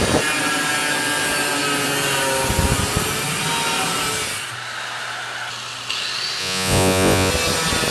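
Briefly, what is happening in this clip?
Angle grinder cutting a steel knife blank.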